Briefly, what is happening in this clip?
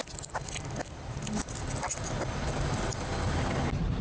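A car tyre slowly crushing objects on asphalt, in several short cuts.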